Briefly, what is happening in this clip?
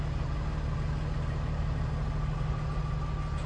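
Perkins diesel engine of a Hyster H12.00XM forklift idling steadily.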